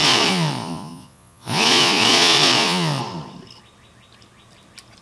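Countertop blender running in two pulses on a thick avocado and sour cream sauce, its motor pitch dipping and rising as it churns; it stops shortly after two and a half seconds in, followed by a few light clicks.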